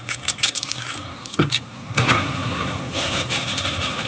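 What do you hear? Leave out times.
Sharp clicks and clinks of cooking utensils being handled during food preparation.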